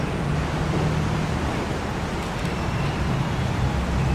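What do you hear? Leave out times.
New York City Subway trains moving over curved yard tracks: a steady low rumble with a high-pitched steel wheel squeal from the curves.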